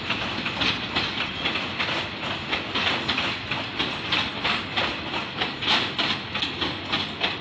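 State Railway of Thailand rapid-train passenger carriages rolling past as the train leaves the station, their wheels clacking over the rail joints in a quick, regular rhythm over a steady rumble.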